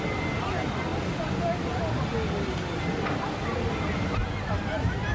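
Steady rushing and splashing water from the Splash Mountain log flume, under the chatter of a crowd; a few voices rise near the end.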